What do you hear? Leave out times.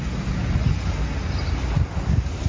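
Wind buffeting the microphone, a loud, uneven low rumble.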